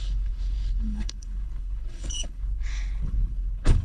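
Handling noise from a phone's microphone: a steady low rumble of rubbing and muffling, a few small clicks, and one sharp knock near the end.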